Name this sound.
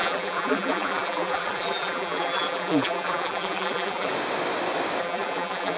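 outdoor ambience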